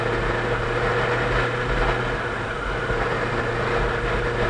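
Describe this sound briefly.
Motorcycle engine running steadily at cruising speed, with tyres hissing on a wet road.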